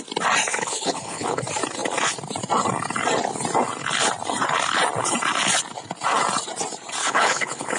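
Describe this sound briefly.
Young rottweilers playing in snow, one carrying a rubber ring in its mouth: a string of irregular, short scuffling and snuffling noises from the dogs as they move about.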